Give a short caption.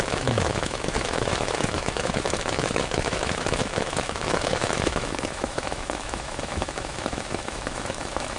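Heavy rain falling steadily on a tent and on wet grass and puddles, with many sharp drop hits throughout.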